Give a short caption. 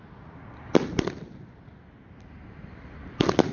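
A big-bore consumer firework cake firing its shots one after another.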